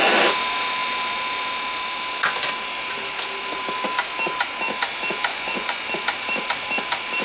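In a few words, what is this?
floppy disk drive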